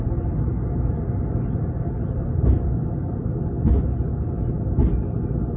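Steady low rumble of distant city traffic heard from high above the city, with three soft thumps less than a second apart to about a second apart, near the middle and later part.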